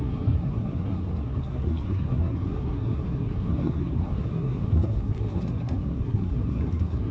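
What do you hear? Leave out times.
A Ford Cargo 712 truck's diesel engine and road noise while cruising at a steady speed, a continuous low rumble.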